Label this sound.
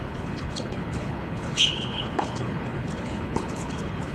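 ambient noise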